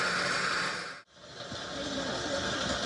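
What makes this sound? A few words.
boiler plant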